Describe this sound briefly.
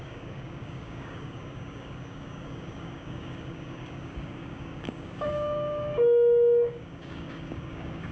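R46 subway car humming while it stands in the station.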